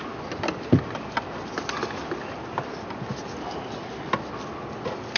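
Scattered light clicks and knocks of hard plastic PVC spa plumbing parts being handled and fitted by a gloved hand, about half a dozen irregular taps over a faint steady background.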